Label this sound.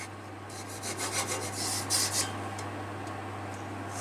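hand tools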